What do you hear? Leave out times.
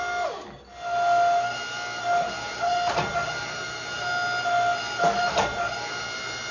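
Power hammer running with a steady hum, its dies striking hot H13 tool steel in irregular blows as the billet is planished and drawn out.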